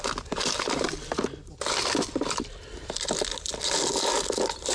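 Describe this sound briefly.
Hands rummaging through a plastic tackle box: a busy run of small knocks, clatters and rustles as the lid and the tackle and packets inside are shifted and picked out.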